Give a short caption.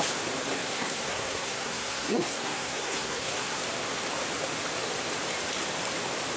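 Steady rush of flowing spring water, with two short calls that bend in pitch.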